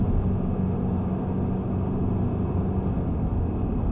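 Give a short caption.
Güleryüz Cobra GD 272 city bus engine idling steadily.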